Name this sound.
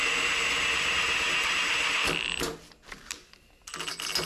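drill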